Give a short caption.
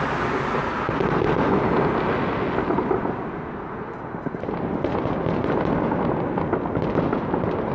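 Fireworks going off: a continuous run of sharp pops and cracks over a steady wash of bursts.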